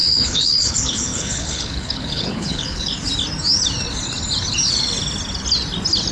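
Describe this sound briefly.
Several caged songbirds singing together, a continuous run of rapid, overlapping high twittering and chirps.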